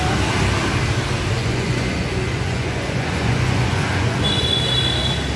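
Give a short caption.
Street traffic: a motorbike and a car passing close by, engines running, over a steady rumble.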